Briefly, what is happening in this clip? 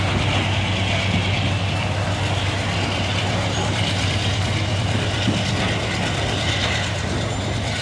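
GE diesel freight locomotives (CSX ES40DC and C40-9W) working under load as the train restarts, their engines humming steadily and the rail cars rolling behind.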